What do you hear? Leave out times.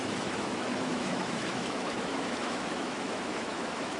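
Steady rush of running, splashing stream water.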